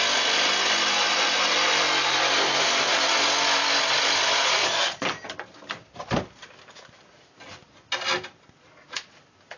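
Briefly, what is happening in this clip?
Reciprocating saw with a metal-cutting blade cutting through a perforated metal strip, in three runs.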